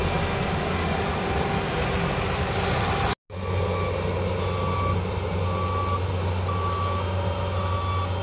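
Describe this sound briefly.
Case IH sugarcane harvester's diesel engine running steadily as it works through cane.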